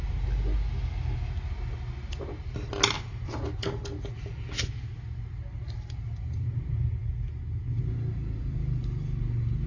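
A handheld lighter being flicked, a few sharp clicks between about two and five seconds in, to burn and seal the cut end of a nylon nautical cord. A steady low rumble runs underneath.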